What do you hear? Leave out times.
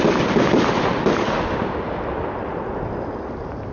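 Piromax PXC306 2-in-1 90-shot compound firework battery firing: a rapid run of sharp launch shots with dense crackling from the bursting stars, in waves.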